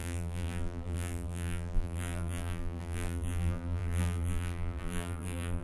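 Footsteps of a person walking at a steady pace on stone paving, about two steps a second, over a steady low rumble.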